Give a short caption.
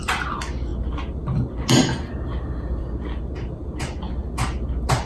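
Eating granola: a spoon clinking and scraping in a ceramic bowl and crunchy chewing, heard as a string of short clicks and crunches.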